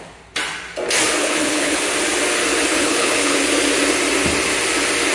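Counter-rotating brush (CRB) floor machine switching on about half a second in and running steadily, its brushes scrubbing laminate flooring.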